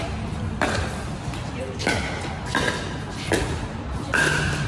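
Pickleball rally: a hard plastic ball struck back and forth by paddles, five sharp pocks less than a second to about a second and a quarter apart, each with a brief ring. The last hit is the loudest.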